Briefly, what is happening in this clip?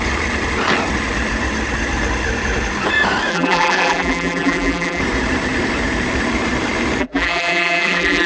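Proxxon MF70 mini mill running, an end mill cutting an aluminium plate.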